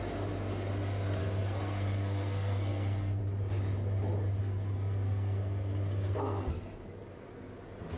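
Hydraulic elevator's pump motor humming steadily as the car rises, then cutting off as the car reaches the floor. A knock comes as it stops, and a loud clunk of the door near the end.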